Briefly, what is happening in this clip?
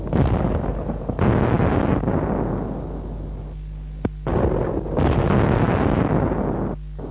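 Soundtrack of explosions or artillery fire.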